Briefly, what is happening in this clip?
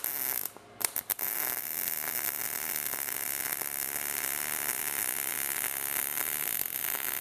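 Short-circuit MIG welding arc on .030 wire at 17.8 volts and 235 wire feed speed, running a root pass.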